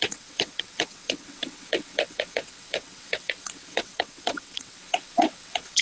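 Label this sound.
stylus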